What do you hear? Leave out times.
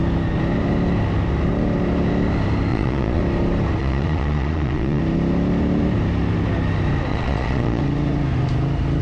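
Motorcycle engine running under way, its revs rising and falling repeatedly over a steady low rumble.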